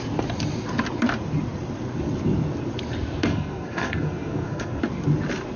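Tumbled rocks being scooped out of a rubber rock-tumbler barrel into a plastic bucket: scattered sharp clicks and knocks of stones against the plastic scoop and bucket, about seven in all, over a steady low hum.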